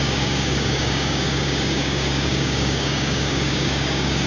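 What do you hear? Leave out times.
A John Deere lawn tractor's engine, just started, running with its speed rising and falling.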